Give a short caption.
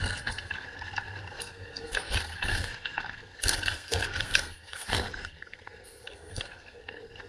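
Bicycle in motion.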